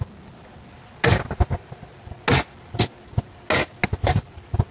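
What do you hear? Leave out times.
Schrade SCHF45 fixed-blade chopping knife hacking into a thick branch.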